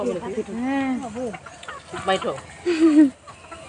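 Chickens clucking, a string of short pitched calls.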